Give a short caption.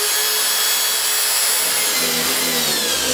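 Corded electric drill running and boring through a square steel tube, the bit cutting into the metal with a steady hum and high sliding whines. The run breaks off and starts again several times.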